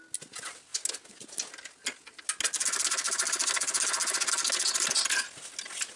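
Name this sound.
ratchet wrench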